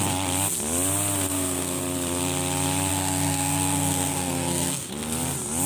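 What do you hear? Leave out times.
Husqvarna 542RBS backpack brush cutter's 42cc two-stroke engine running at full throttle with 2.2 mm nylon line. Its pitch dips and recovers again and again as the line bogs in thick, tall grass.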